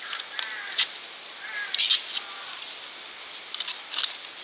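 Birds calling: several short harsh calls, with a few sharp, high chirps; the loudest is a cluster of chirps about two seconds in.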